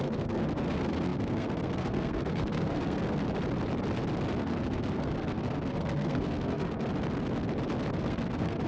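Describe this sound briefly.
Motorboat running at speed, about 40 mph, a loud steady rush of wind over the microphone mixed with the engine and the hull running on the water, with no change throughout.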